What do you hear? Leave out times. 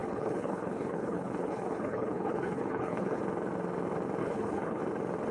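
Racing kart's engine heard from on board.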